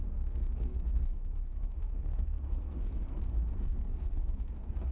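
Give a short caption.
Inside the cabin of an Isuzu VehiCross driving on a dirt road: a steady, deep rumble of engine and tyres on gravel.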